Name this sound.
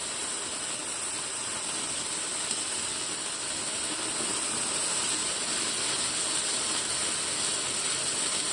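sparkler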